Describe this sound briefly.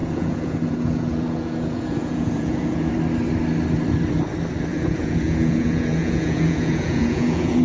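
Class 170 Turbostar diesel multiple unit coming into the station: a rumble of wheels on rail and underfloor engines.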